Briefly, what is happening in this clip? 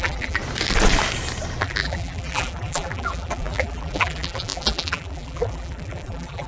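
Scattered light clicks and crunches from rod, reel and tackle being handled during a retrieve.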